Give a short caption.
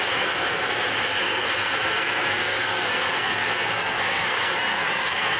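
Airbus A321 airliner's twin jet engines at taxi power as it rolls slowly past: a steady whine and rush, with a steady droning tone held underneath.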